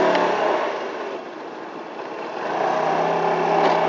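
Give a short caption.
Honda Helix CN250 scooter's single-cylinder four-stroke engine running at a steady note while riding at low speed.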